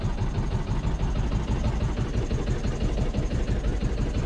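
Outrigger fishing boat's engine running steadily, a fast, even chugging that does not change.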